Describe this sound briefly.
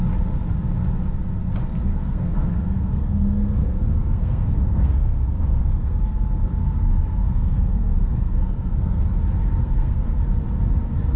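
Electric tram, a Bombardier Flexity Classic, heard from inside the cab end.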